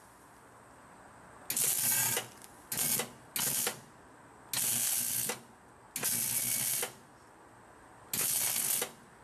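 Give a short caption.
Electric arc welding.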